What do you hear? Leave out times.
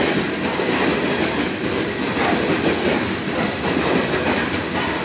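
Freight train of coal hopper cars rolling past: steel wheels running steadily on the rail, with repeated clacks as the wheel sets cross the rail joints.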